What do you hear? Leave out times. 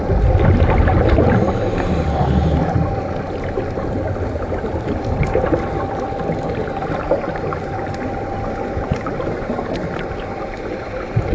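Underwater sound through a camera housing: a scuba diver's regulator exhaust.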